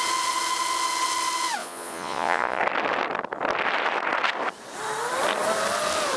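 FPV racing quadcopter's motors and propellers whining steadily at full throttle, then dropping sharply in pitch about one and a half seconds in as the throttle is cut. A rough rushing noise follows while the quad rolls inverted, then the motors spool up and down in rising and falling whines, climbing again near the end.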